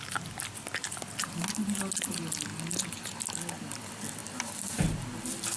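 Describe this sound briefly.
A Shiba Inu biting and chewing raw fleabane leaves, with a steady run of small wet crunching clicks.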